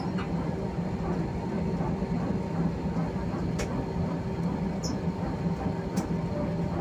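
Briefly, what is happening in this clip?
Steady cabin noise of an airliner taxiing: the low hum of the jet engines and airframe heard inside the cabin, with a couple of faint high squeaks and light clicks.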